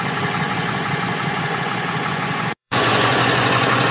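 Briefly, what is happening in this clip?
Ram 3500's 6.7-litre Cummins turbo-diesel engine revving up and down as the pickup drives through deep mud, over a steady rush of tyres in the mud.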